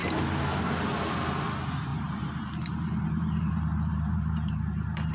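Light handling of a small-engine carburetor and its float bowl: a click just after the start, then quiet movement over a steady low hum. Four short high chirps come in a row near the middle.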